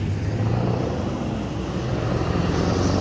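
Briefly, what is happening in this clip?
A convoy of heavy lorries passing one after another, their diesel engines swelling as each goes by and dying away, with revving and gear-change pitch glides.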